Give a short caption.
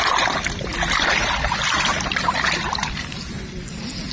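Irregular splashing and sloshing of water in a flooded ditch between field beds, in several short bursts, with faint voices at times.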